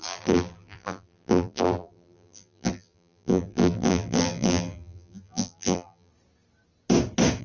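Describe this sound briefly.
Hammer driving a cable staple over electrical cable into a wooden ceiling board.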